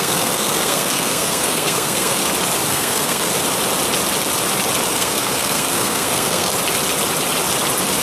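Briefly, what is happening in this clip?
Heavy rain falling steadily: an even, unbroken hiss of countless drops.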